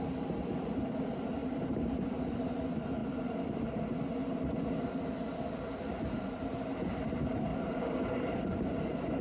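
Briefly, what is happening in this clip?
Tokyo Metro 17000 series subway train running at speed through a tunnel, heard from inside the passenger car: a steady, loud running noise of wheels on rail with a few held tones over it.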